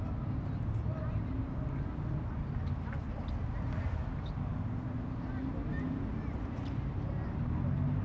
London, street life facing Royal Albert Hall
life ov Queens gate street
London, UK, 7 May 2011, 17:35